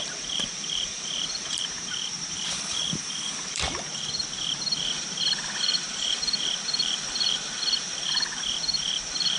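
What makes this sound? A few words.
insect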